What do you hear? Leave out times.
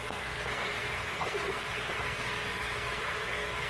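Steady bubbling of air from aquarium sponge filters and an airstone, the bubbles rising and breaking at the water's surface.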